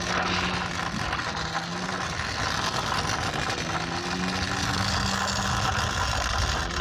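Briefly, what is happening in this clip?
Scooter rolling over rough asphalt: a steady rumble of the wheels on the road, with a low hum under it that steps up in pitch a couple of times as the speed changes.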